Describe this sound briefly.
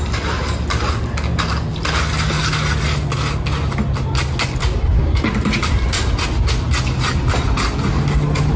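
Concrete mix scraped and tipped out of a plastic bucket into a fence-post hole.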